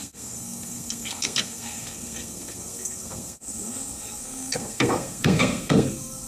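Scattered clicks and knocks of rear disc brake parts, the caliper and pads, being handled and fitted by hand, over a steady hiss. The knocks come in a busier cluster about four and a half seconds in, with the loudest two about a second before the end.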